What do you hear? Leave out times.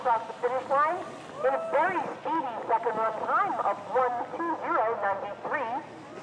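Several raised, high-pitched voices shouting and cheering over one another.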